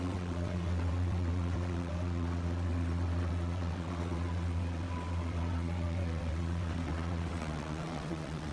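Steady low mechanical drone, a constant hum with no clear rise or fall.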